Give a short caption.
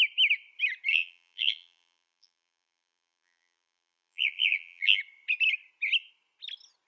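American robin singing: two bouts of quick whistled phrases.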